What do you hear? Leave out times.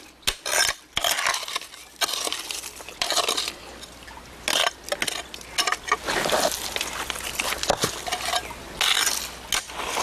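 Small metal-bladed hand hoe chopping and scraping into damp, stony soil.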